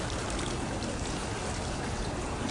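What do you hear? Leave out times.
Steady trickling and lapping water with small scattered splashes, from a polar bear paddling through its pool.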